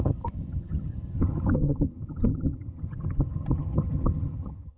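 Wind rumbling on the microphone aboard a fishing kayak, with a run of irregular knocks and thumps from handling on board. The sound cuts off abruptly near the end.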